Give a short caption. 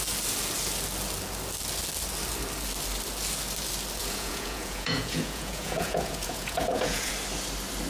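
Waffle batter sizzling on a hot electric waffle iron.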